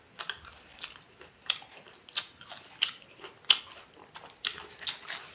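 Close-miked chewing of a raw tomato slice: soft wet mouth clicks and smacks at an irregular pace, about one or two a second, the loudest a little past three seconds in.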